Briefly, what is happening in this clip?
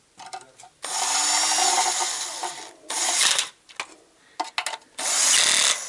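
Cordless drill-driver running in several short bursts of motor whine, with pauses and a few clicks between them, as it tightens the bolts holding the oil filter (strainer) of a Toyota Camry's automatic transmission.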